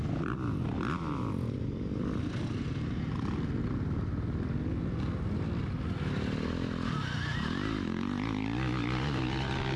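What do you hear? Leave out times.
Alta Redshift MXR electric dirt bike being ridden hard, heard from a helmet camera: a steady rush of noise.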